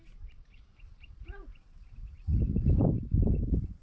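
An animal calling loudly in a rough, buzzy call of two or three pulses during the last second and a half, after a few faint short high chirps.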